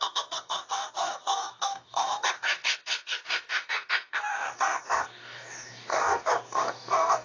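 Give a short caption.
Laughing kookaburra giving its laughing call.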